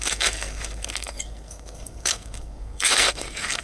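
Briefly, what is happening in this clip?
A digging tool scraping and scooping into soil with stones in it, in repeated short strokes at irregular intervals, sometimes in quick clusters.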